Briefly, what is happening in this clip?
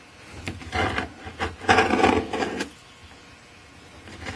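A modified screwdriver scraping seam putty out of the seams between mahogany planks, in several rasping strokes.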